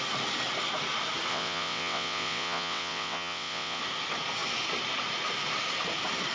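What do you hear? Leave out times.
Large belt-driven band saw ripping a long mango wood plank lengthwise: a loud, steady running noise with a constant high whine.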